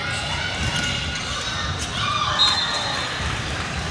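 Volleyball play in a gym: a ball being struck, echoing in the hall, with voices in the background. The loudest hit comes about two and a half seconds in.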